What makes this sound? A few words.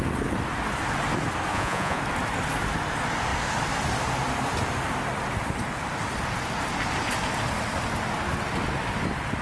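traffic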